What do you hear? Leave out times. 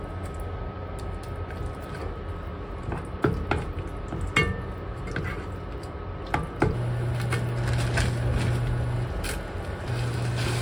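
A gangdoenjang base sizzling in an enamel pot as it is stirred with a spatula.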